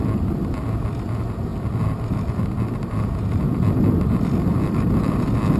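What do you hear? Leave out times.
Wind buffeting the microphone of a handlebar-mounted GoPro Hero 2 on a moving bicycle, mixed with road rumble and vibration from the bike.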